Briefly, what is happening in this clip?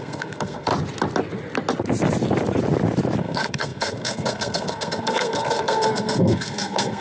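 Irregular sharp taps and clicks of hand tools working lead step flashing against brickwork, coming thick and fast in places.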